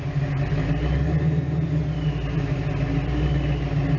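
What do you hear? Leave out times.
Vortech-supercharged 347 stroker V8 of a 1990 Ford Mustang run on a hub dyno.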